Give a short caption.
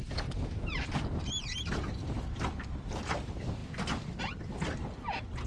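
Wind buffeting the microphone as a steady low rumble, with water slapping and lapping against the hull of a small fishing boat in quick irregular splashes.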